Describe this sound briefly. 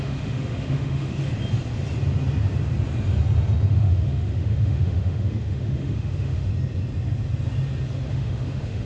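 Intermodal freight train's container and trailer cars rolling past.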